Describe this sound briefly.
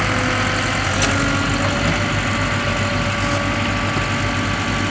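Mahindra EarthMaster VX backhoe loader's diesel engine running steadily while the backhoe digs, its pitch dipping briefly now and then.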